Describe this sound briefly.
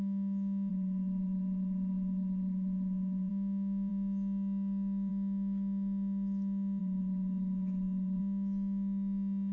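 A steady test tone of about 196 Hz played through a loudspeaker driven by a home-built transistor (BJT) audio power amplifier, a sine signal carrying a row of overtones rather than a pure tone. It holds one pitch and level throughout.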